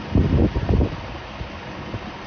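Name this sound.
air compressor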